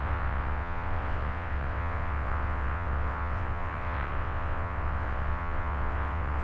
Weetfeld, Hamm, Germany - Zur Gruenen Aue 2
shortly before reaching the motorway bridge, I pause at what looks like some building site into the wetlands..., take some photographs…
kurz vor der Autobahnbrücke, eine Art Baustelle in das Feuchtgebiet hinein…, ich verweile, mache ein paar Aufnahmen…
Before due to meet some representatives of an environmental activist organization in Weetfeld, I’m out exploring the terrain, listening, taking some pictures…
Ein paar Tage vor einem Treffen mit Vertretern der “Bürgergemeinschaft gegen die Zerstörung der Weetfelder Landschaft”, fahre ich raus, erkunde etwas das Terrain, höre zu, mache ein paar Fotos…
“Citisen Association Against the Destruction of the Environment”
(Bürgergemeinschaft gegen die Zerstörung der Weetfelder Landschaft)